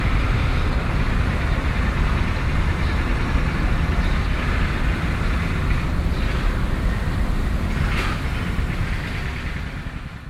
In the small square, Under the tree, Road construction noise, Traffic Sound, Hot weather, Birds
14 May, 11:46